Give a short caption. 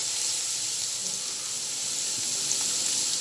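Diced beef, garlic and ginger sizzling steadily in hot oil in a frying pan.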